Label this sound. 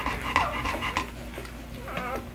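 dog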